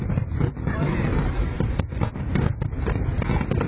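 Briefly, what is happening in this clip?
Aerial firework shells bursting in quick succession, many sharp reports and crackles over a continuous low rumble.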